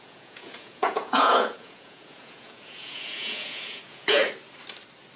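Tarot cards being handled and shuffled: a few sharp card snaps, the sharpest about four seconds in, and a brief soft rustle midway, with a short breathy burst about a second in.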